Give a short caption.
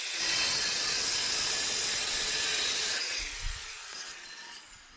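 Handheld angle grinder with a cut-off wheel cutting through steel bar stock. After a light metal clink.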